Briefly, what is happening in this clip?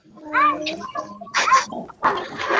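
Children's voices and vocal noises mixed over a video call.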